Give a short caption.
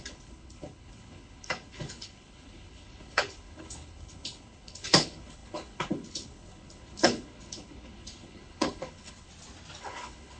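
Hand wire cutters snipping through a furnace's wiring.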